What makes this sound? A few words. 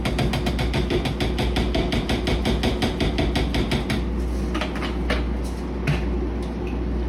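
spice grinder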